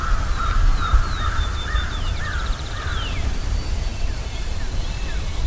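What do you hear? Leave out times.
Wild turkeys calling: several bursts of rapid, excited notes.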